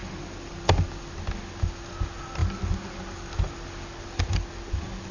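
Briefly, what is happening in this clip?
Computer keyboard being typed on in scattered, irregular keystrokes, over a faint steady hum.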